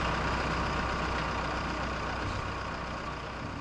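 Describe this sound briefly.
Marine travel lift's engine running steadily, with a low hum and a hiss over it, getting gradually quieter.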